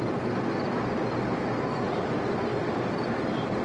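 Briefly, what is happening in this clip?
Racing powerboat's engines heard from far off as a steady, even drone that neither rises nor falls.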